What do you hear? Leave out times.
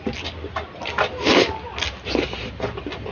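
A person eating rice and curry by hand from a steel plate: scattered wet smacks and clicks of chewing and of fingers working the food on the plate.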